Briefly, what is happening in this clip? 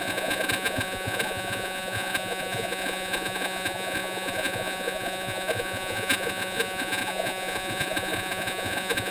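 Small race car's engine running hard at nearly constant high revs, loud and steady, its pitch only rising and dipping slightly through the corners.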